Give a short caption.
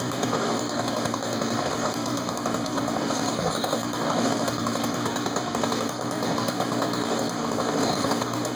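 Jonsered 2091 chainsaw, a 93 cc two-stroke, running steadily under load as it rips a pine cant lengthwise in a chainsaw mini mill with low-profile rip chain on a 20-inch bar.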